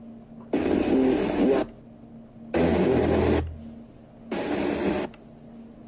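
FM tuner on a Sony DAV-560 receiver stepping through the band frequency by frequency: four short snatches of station audio with hiss, each about a second long, cut off by near-silent muting gaps between steps.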